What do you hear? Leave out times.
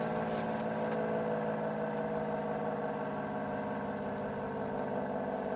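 ACA P-10 rotating siren winding down after being cut off.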